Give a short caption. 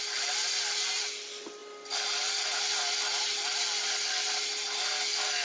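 Corded reciprocating saw cutting chamfers along the edges of a soft western cedar block, running in four long stretches with three brief pauses between them.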